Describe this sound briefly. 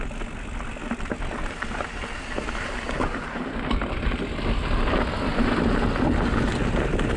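Mountain bike rolling down a rocky dirt trail: a steady gritty hiss of the tyres on dirt and gravel, with scattered clicks and rattles from the bike.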